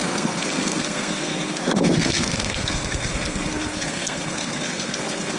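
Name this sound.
bird bathing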